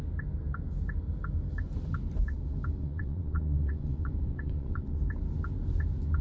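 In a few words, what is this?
car interior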